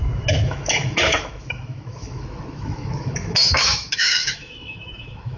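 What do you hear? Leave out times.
Handling noise from a frosted cake on a cardboard cake board being lifted and moved by hand: irregular bursts of quick scrapes, rustles and clicks, with a low rumble between them.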